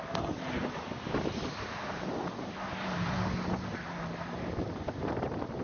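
Wind buffeting the microphone of a camera riding on a fast-moving electric scooter, mixed with street and traffic noise. A low steady hum comes in for about two seconds in the middle.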